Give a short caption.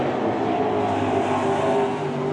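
Super truck racing engines running hard on a dirt oval, several engine notes at once with tyre and road noise.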